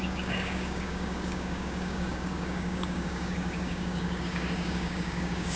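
2005 Chevy 2500 HD's gasoline V8 idling steadily at about 1000 rpm, heard from inside the cab. It is a cold idle just after start-up, with the engine still in open loop.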